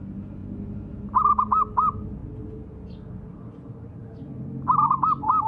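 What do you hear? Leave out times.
Zebra dove (perkutut) singing.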